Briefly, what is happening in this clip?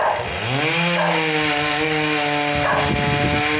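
Two-stroke chainsaw cutting up tree limbs, revving high, easing off to a lower note and climbing back up to full speed several times. Between the revs come groups of short sharp barks from a dog.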